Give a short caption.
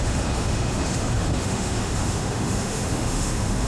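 Busy street traffic: a steady rumble of cars and buses running past.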